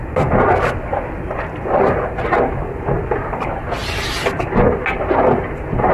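A ladle stirring thick rice porridge in a large metal pot, with irregular clunks and scrapes against the pot. A short plastic-bag rustle about three and a half seconds in.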